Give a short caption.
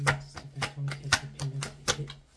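A deck of tarot cards being shuffled by hand: a quick, irregular run of crisp clicks and slaps as the cards are worked. A low steady hum sits under it for most of the time.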